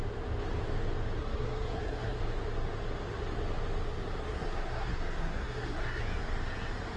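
Steady low rumble of idling traffic stopped in a snowbound jam, with a constant hum running through it.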